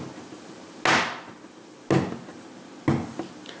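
A lump of clay being tapped down on a wooden tabletop to flatten its sides into a cube: four knocks, about one a second.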